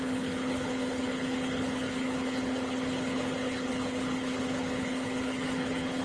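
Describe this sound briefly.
Old vacuum cleaner run as a blower, its motor giving a steady hum with a strong, even pitch as it pushes air through a hose to inflate a large inflatable pool.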